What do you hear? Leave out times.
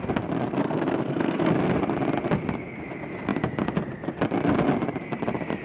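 Fireworks display: aerial shells bursting in rapid volleys of bangs and crackles.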